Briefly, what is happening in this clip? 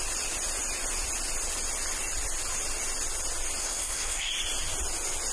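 Midday rainforest ambience: a steady high-pitched chorus of crickets.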